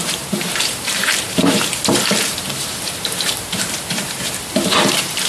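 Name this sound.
meat mixing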